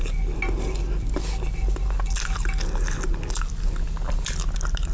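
Close-miked chewing of fettuccine Alfredo, with many short wet smacks and clicks of the lips and mouth, over a steady low hum.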